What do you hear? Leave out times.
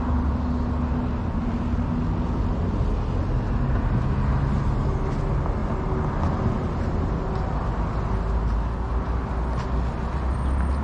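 Steady road traffic: car engines and tyres running continuously, with no single pass standing out.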